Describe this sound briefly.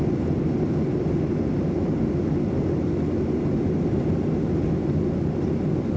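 Steady cabin noise of a jet airliner descending on approach with flaps extended, heard from a window seat over the wing: an even, low rumble of engines and airflow with no change.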